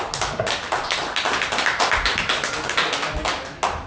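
Applause from a small audience: a scattering of individual hand claps, irregular and close together, that stop just before the end.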